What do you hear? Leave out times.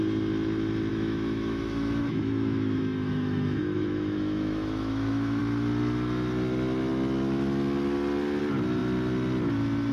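KTM Duke 390's single-cylinder engine through a cat-less exhaust, heard onboard while riding: its pitch climbs under acceleration and falls away on the throttle, with several abrupt jumps in pitch as gears are changed.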